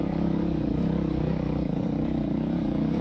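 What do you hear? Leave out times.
Dirt bike engine running while being ridden over rough trail, its revs rising and falling constantly as the throttle is worked.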